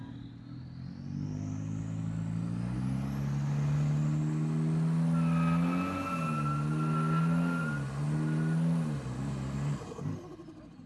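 Toyota Fortuner GR's turbo-diesel engine revved hard: the revs build over several seconds and are held high, dip and recover three times, then drop off near the end, with a high whistle climbing as the revs build.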